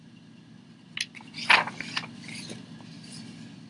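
A picture book's paper page being turned by hand: a small click just after a second in, then a brief rustle and slide of paper that trails off before the end.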